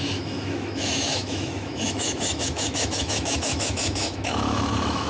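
A man's heavy, rasping breathing as he strains under a healer's hands. About one and a half seconds in it breaks into a fast rasping pant of about eight pulses a second for some two seconds, then gives way to a louder strained groan near the end.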